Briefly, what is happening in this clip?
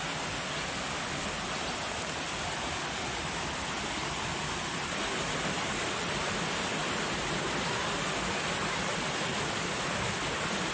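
Small waterfall and creek cascades splashing over rocks.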